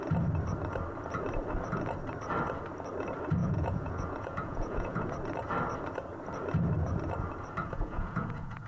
F60 Coal Mining Bridge, Conveyor Belt